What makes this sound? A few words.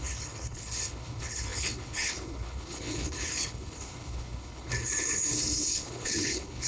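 straight razor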